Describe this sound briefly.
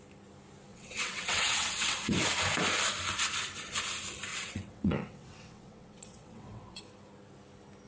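Hand handling of cordless-drill gearbox parts: small metal gears and the plastic housing clicking and clinking now and then.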